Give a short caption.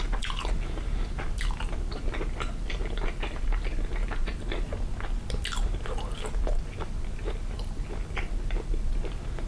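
A person chewing a mouthful of food with the mouth closed, faint soft irregular clicks and smacks close to the microphone.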